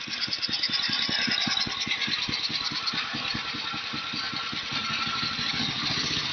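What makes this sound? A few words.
tractor engine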